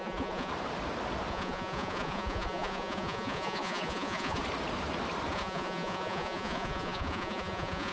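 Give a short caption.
Steady rush of running creek water.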